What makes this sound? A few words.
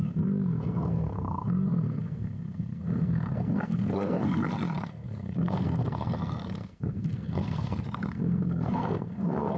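lion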